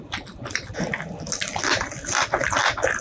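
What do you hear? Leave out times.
Close-miked mouth chewing of cooked leafy greens in curry sauce.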